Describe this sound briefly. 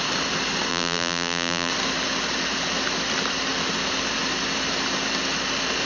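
Countertop blender running steadily at full speed, blending ice and milk into a frozen drink, with a constant motor hum and whir.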